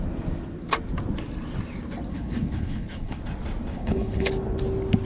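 Wind and water noise on a small open boat, with scattered sharp clicks and a louder knock near the end. A steady low hum comes in about two-thirds of the way through.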